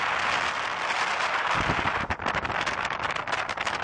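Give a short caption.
Road and wind noise of a moving car heard from inside the cabin.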